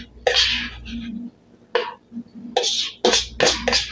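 Metal fork scraping and tapping against a ceramic mixing bowl in a run of short, irregular strokes as a wet cracker mixture is pushed out of it.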